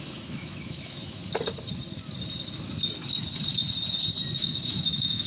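Water buffalo moving and wallowing in a pond, water sloshing and splashing around them, with a single knock about one and a half seconds in. About halfway through a thin, high jingling ring begins and holds.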